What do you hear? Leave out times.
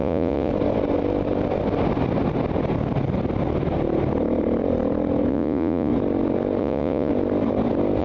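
Dirt bike engine heard from a helmet-mounted camera while riding, its pitch climbing and dropping again many times as the throttle is worked on and off.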